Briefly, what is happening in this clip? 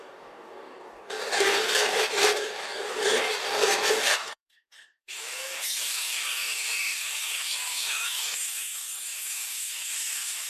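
Metalworking tool sounds in a series of cuts.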